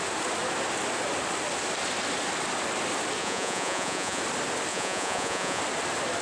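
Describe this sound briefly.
Steady, echoing wash of noise in an indoor swimming hall during a backstroke race: swimmers splashing and spectators shouting blend together, with a few faint shouts standing out.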